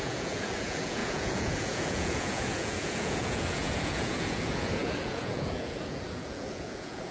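Ocean surf washing on a sandy beach, mixed with wind buffeting the microphone: a steady rushing noise that swells through the middle and eases off near the end.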